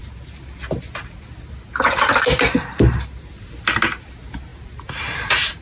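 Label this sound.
paintbrush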